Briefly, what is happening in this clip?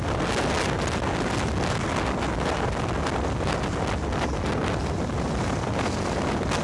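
Strong mountain wind buffeting the microphone: a loud, unbroken rumble with no let-up.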